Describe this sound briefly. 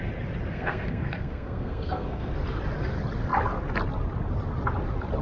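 Steady wind and light chop lapping against a small skiff's hull, with a few short knocks scattered through.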